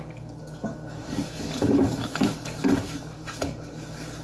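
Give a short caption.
Dishes being washed by hand at a sink: a metal bowl and other dishware scrubbed, rubbed and set down, giving irregular knocks and clinks, with water dripping.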